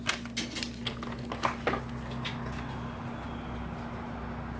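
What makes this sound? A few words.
room noise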